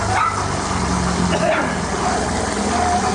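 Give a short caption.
Dogs playing together, with a few short barks and yips over a steady low rumble.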